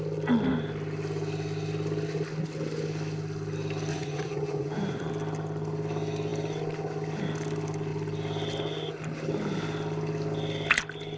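Dive boat's engine idling steadily right at the stern ladder, heard from the waterline, with water splashing and sloshing against the ladder and hull. A single sharp click about ten and a half seconds in.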